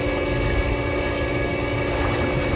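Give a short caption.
Steady machine hum holding several fixed tones.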